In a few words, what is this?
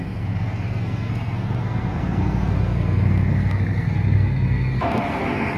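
car engine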